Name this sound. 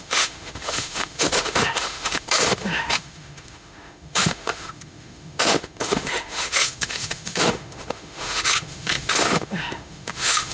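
snow shovel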